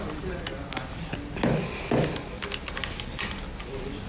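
Metal spoon scooping and spreading wet, flourless zucchini dough from a plastic bowl onto parchment paper: soft scraping with a few light clicks and knocks of the spoon, the clearest about one and a half, two and three and a half seconds in.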